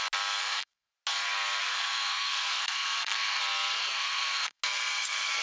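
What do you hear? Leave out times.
Norwood HD36 portable bandsaw sawmill running, its engine-driven band blade sawing lengthwise through a pine log.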